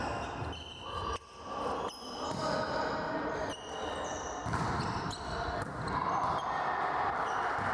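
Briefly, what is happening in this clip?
Volleyball rally in a gymnasium: sport shoes squeaking on the hall floor again and again, the ball being struck now and then, and players' voices, all echoing in the hall.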